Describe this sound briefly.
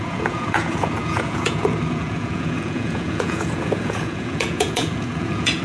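A metal spoon stirring a thick red date and brown sugar mixture in a stainless steel pot.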